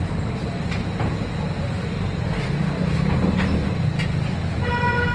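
Steady street-traffic rumble with a few sharp metallic clicks. About four and a half seconds in, a vehicle horn sounds once: a single steady honk lasting under a second.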